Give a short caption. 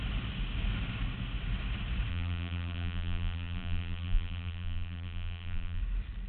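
Wind rushing over a motorcycle-mounted microphone behind the windscreen, with the bike's engine running underneath as it rides along the road.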